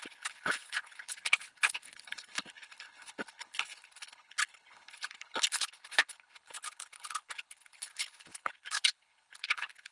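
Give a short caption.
Handling noise from thin aluminium aircraft wing skins being lifted out of a foam-lined packing crate and slid onto an overhead rack. It is a run of scattered light clicks, rattles and knocks, unevenly spaced throughout.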